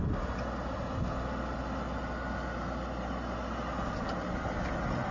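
Diesel tractor engines running steadily at low speed, with a brief louder surge right at the start.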